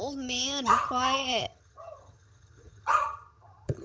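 A pet dog whining in a long, drawn-out call that rises and falls in pitch, in two joined parts over about a second and a half. About two and a half seconds in comes one short, rougher sound.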